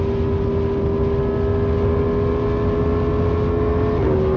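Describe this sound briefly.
Motorcycle engine running at steady high revs on the move.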